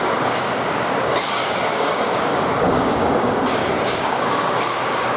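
Ice hockey game sound: a steady rush of skating and arena noise, with a few sharp clacks scattered through it.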